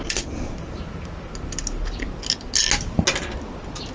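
Side cutters snipping at the plastic louvres of a car dashboard air vent: a few sharp clicks, the loudest about three seconds in, with faint plastic ticks between.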